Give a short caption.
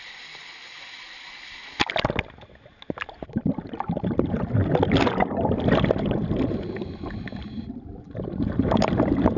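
Underwater in a flooded cave sump: a steady faint hiss with scattered small clicks.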